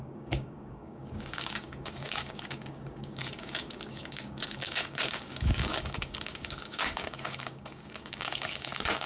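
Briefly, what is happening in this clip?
Foil trading-card pack, a 2020 Select AFL Footy Stars pack, being torn open and crinkled by hand.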